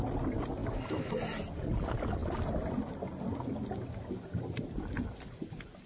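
Underwater ambience: a low, rumbling wash of water noise with scattered crackling clicks and a brief hiss about a second in, fading near the end.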